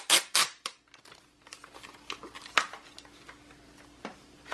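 Crinkling and crackling of plastic toy packaging being handled and opened: a quick run of sharp crackles in the first second, then softer scattered crinkles with a couple of sharper crackles later.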